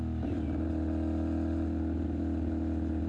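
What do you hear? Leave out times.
CFMOTO 450SR parallel-twin motorcycle engine riding through the gears. Its note rises and falls with the throttle and steps at gear changes.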